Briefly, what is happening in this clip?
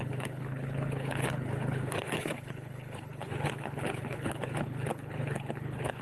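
Old Yamaha Vega underbone motorcycle's single-cylinder four-stroke engine running steadily under way, with frequent short clatters and knocks from riding over a rough road.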